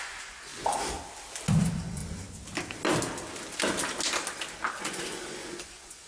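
Footsteps and knocks on a debris-strewn concrete floor: a heavy thump about a second in, then several lighter, irregular knocks.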